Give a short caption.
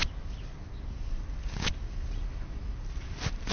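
Hands massaging an oiled bare back.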